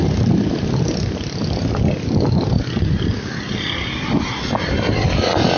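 Road traffic and wind on the microphone: a loud, uneven low rumble of motorbike and car engines.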